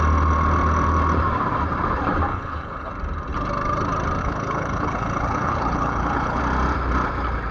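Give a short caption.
Go-kart engine heard from on board, its pitch climbing steadily along each straight and falling away for the corners, several times over.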